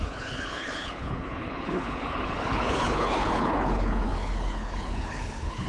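Small FPV quadcopter's motors whining, the pitch wavering up and down with the throttle. A louder rushing swell builds and fades around the middle.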